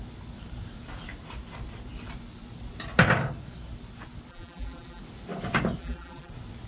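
Metal clanks from a hand-held lead sinker mold as it is opened and handled: two sharp clanks about two and a half and five and a half seconds in, with a few lighter clicks before them.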